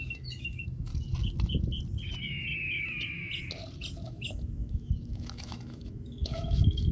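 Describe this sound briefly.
Small birds chirping, short high notes repeated in quick runs, over a low rumble with scattered clicks and knocks.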